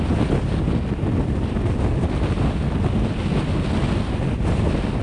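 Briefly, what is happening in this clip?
Steady rush of wind and road noise from a moving car, with wind buffeting the microphone.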